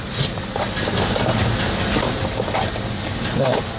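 Steady background hiss inside a car's cabin, with a few faint clicks and one brief spoken sound near the end.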